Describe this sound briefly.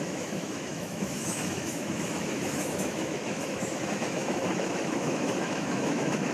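Norfolk Southern freight train's cars rolling past close by: a loud, steady rumble and clatter of wheels on rail.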